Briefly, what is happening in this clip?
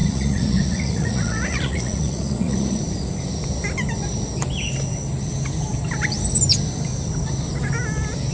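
Outdoor ambience: a steady low rumble with a faint, steady high hiss, and short high chirping calls scattered through, about eight of them, some rising and falling in pitch.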